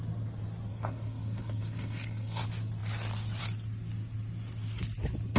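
Footsteps scuffing on asphalt, with rustling of clothing and the handheld phone, over a steady low engine hum that stops shortly before the end.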